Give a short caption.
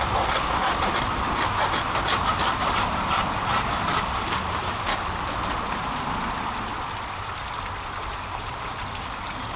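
A small brook's water rushing steadily over a small waterfall, with frequent clicks, knocks and small splashes from hands pulling sticks and litter out of the water.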